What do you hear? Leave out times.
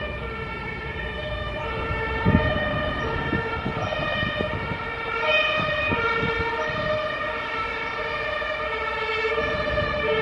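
Two-tone emergency vehicle sirens.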